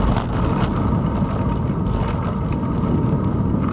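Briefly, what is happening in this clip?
Wind rush and road rumble from a bicycle rolling along an asphalt street, picked up by a handlebar-mounted GoPro Hero 2: a steady low rumble that swells and dips with no clear tone.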